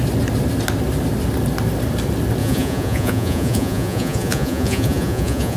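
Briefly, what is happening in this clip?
A Coton de Tulear puppy chewing and pawing a plush toy: scattered small clicks and soft rustles.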